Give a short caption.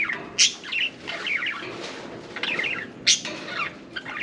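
Budgerigars chattering and chirping without a break: a dense stream of short, sharp calls and warbling chatter.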